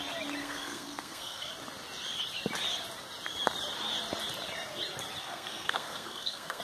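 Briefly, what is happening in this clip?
Birds chirping and calling over and over, with scattered sharp clicks.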